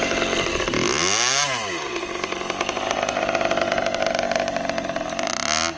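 Two-stroke dirt bike engine under a beginner rider in first gear, never reaching the power band. It revs up sharply and falls back about a second in, runs on steadily, then revs briefly again near the end and drops off.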